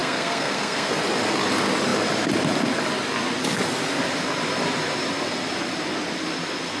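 Electric blender motor running steadily as it blends tomatoes, with a few sharp knocks about two and a half seconds in.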